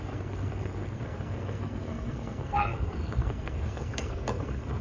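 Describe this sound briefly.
Estofado stew bubbling at a steady boil in a stainless steel pot, a continuous crackle of small bubbles in the unstirred vinegar-and-soy broth.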